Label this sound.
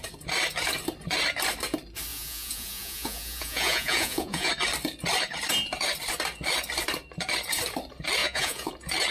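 clatter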